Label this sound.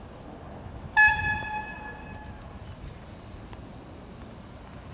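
train horn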